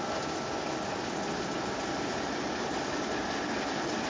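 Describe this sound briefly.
A heritage diesel train on the move.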